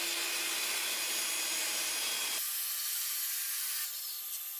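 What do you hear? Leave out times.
Table saw running and ripping maple and walnut boards fed through with a push block, its motor's steady hum sagging slightly in pitch under each cut.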